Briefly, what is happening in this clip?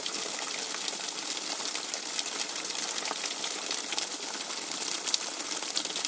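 Rainwater falling hard and fast in a steady downpour: an even hiss of water with many small drop splashes ticking through it.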